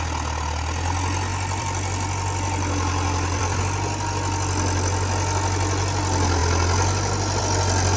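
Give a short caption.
Massey Ferguson 385 tractor's four-cylinder diesel engine running steadily under load while pulling a cultivator through the soil.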